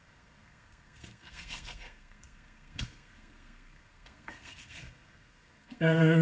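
Knife slicing and trimming raw chicken breast on a wooden chopping board: faint scraping and rubbing, with a light knock about two and a half seconds in. Near the end, a short voiced sound from a person, falling slightly in pitch, is the loudest thing.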